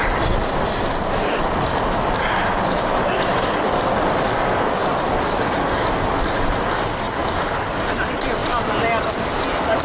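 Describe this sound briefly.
Steady rush of wind and bicycle tyres on a wet road while riding, with a few sharp clicks from the bike.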